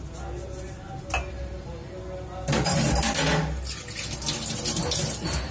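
A steel strainer clinks once against a steel mixing bowl. About two and a half seconds in, a kitchen tap runs for a little over a second, with steel dishes clattering around it.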